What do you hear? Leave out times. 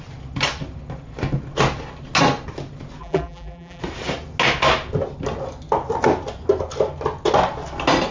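Hands unwrapping and opening a hockey card box: plastic wrapper crinkling, with irregular clicks, taps and scrapes as the lid and inner box are handled.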